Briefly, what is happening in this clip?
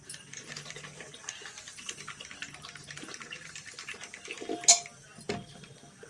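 Wooden mathani twirled between the palms in thick cooked chana dal in a pressure cooker, mashing it: wet sloshing and squelching with a few sharp knocks.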